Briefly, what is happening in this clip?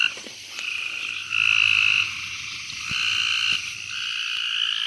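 A chorus of frogs and toads calling. Many short trilled calls overlap and follow one another throughout.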